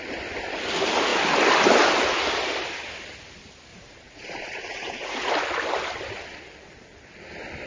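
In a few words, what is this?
sea waves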